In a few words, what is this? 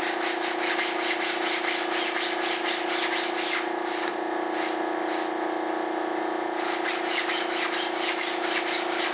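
sanding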